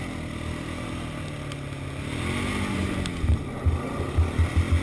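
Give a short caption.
Rancher ATV engine running while it is ridden through snow, its pitch rising and falling again and again as the throttle is opened and eased off. Clusters of sharp knocks come through.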